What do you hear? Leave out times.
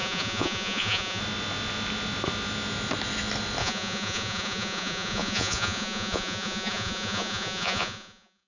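A Toshiba SSD being handled and set into a laptop's hard-drive bay.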